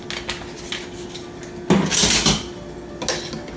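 Kitchenware being handled: a few light clicks, then a short clatter of quick knocks a little over one and a half seconds in, over a faint steady hum.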